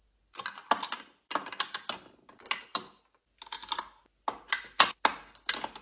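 Plastic makeup tubes and lipstick cases clicking and clattering against each other and a clear acrylic organizer as a hand rummages through them, in quick clusters of taps that start about half a second in.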